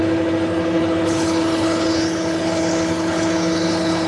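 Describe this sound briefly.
SCM Minimax FS41 planer/thicknesser switched on, coming up at once to a steady running hum.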